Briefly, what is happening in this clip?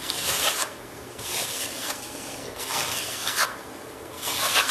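Metal taping knife wiping and scraping joint compound over paper drywall tape on a wall, in faint repeated strokes that squeeze the excess mud out from under the tape.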